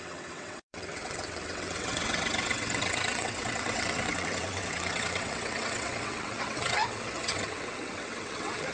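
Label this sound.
tractor engine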